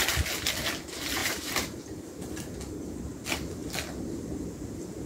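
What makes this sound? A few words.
plastic bag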